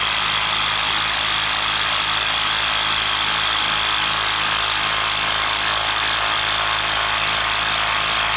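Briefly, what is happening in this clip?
Hilti 12-volt brushed impact driver hammering continuously as it drives a long TimberLOK structural screw into a wooden log round, a steady unbroken rattle of impacts under sustained load.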